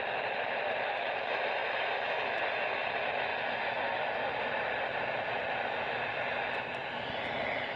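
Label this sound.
radio static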